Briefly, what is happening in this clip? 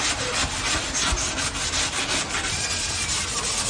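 Sponge scrubbing a stainless steel kitchen sink.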